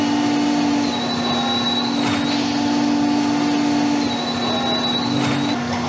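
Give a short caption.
Mechanical whirring and humming of an automated car-parking garage lift.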